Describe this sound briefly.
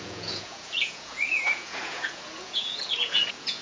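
Small birds chirping: many short, high chirps scattered throughout.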